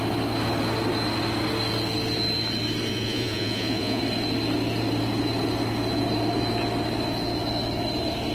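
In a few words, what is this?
truck engine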